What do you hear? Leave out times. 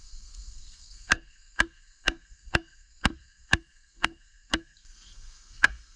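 A mallet striking a wide wood chisel, cutting into a log to hollow it out.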